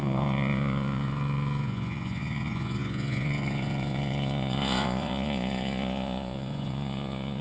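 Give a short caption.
ATV engine working hard as it tows a stuck ATV out of deep water.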